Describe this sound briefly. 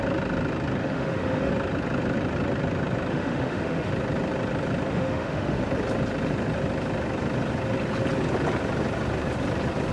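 Car engine running steadily at low speed while the car crawls over a muddy, rutted road.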